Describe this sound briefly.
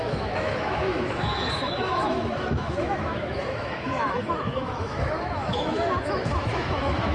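Basketball game in a gym: a ball bouncing on the hardwood court amid players' and spectators' voices, echoing in the large hall, with several brief high-pitched tones.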